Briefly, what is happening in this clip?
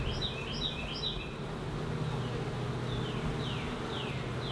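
Swarm of honey bees humming over an open hive, a steady drone.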